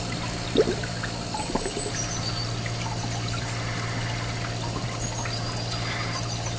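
Garden pond water trickling, over a steady low hum, with a brief louder blip about half a second in.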